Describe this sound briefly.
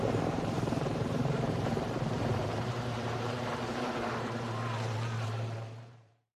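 Sikorsky S-76 twin-turbine helicopter lifting off and climbing overhead, with a steady low rotor hum under loud turbine and blade noise whose pitch glides as it passes.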